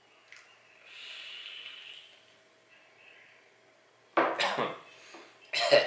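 A vape being drawn on: a soft hiss of air pulled through the atomizer as the coil fires, lasting about a second. Near the end come several loud, short, breathy vocal sounds as the vapor is exhaled.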